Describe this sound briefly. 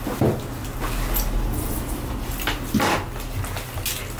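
A few sharp knocks.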